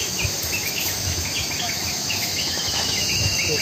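Crickets trilling in a steady, high-pitched outdoor insect chorus, with scattered short chirps above a faint low rumble.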